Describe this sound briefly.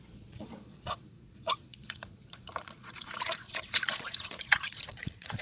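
A zebra dove being bathed by hand in a basin of water: small splashes and drips.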